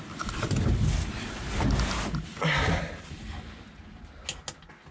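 Rustling and dull knocks of something being handled, then two sharp clicks about four and a half seconds in. No cooling fan runs.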